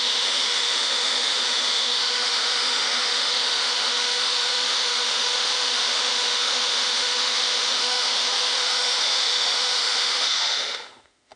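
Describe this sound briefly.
Magic Bullet personal blender motor running steadily with a high whine, blending a fruit-and-yogurt smoothie.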